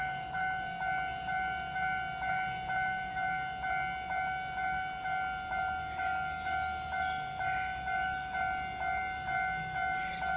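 Railway level-crossing warning bell ringing in an even, steady rhythm of about two strokes a second, warning that a train is approaching.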